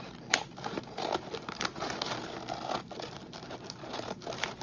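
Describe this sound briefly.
Paper microwave pork-rind bag being crinkled and cut open with scissors: crackly rustling of stiff paper with many sharp crinkles.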